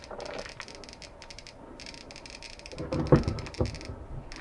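Old civil-defense Geiger counter clicking rapidly and irregularly through its speaker as its probe is held over a thoriated gas-lantern mantle, the clicks showing the mantle's slight radioactivity from thorium. There are a couple of louder knocks about three seconds in.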